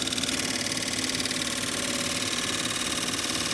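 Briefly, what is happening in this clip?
Wood lathe running with a steady hum while a bowl gouge cuts into a spinning natural-edge pear bowl. After a couple of light ticks.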